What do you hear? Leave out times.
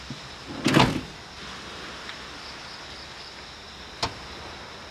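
Campervan doors being handled.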